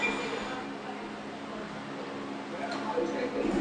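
Low room sound: a steady low hum with faint voices murmuring in the background.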